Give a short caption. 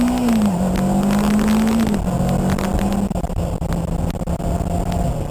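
Motorcycle engine breathing through a homemade free-flow muffler, heard from the rider's seat.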